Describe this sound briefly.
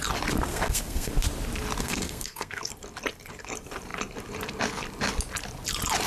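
Close-miked chewing of jjajangmyeon black bean noodles: wet smacking and crunching bites.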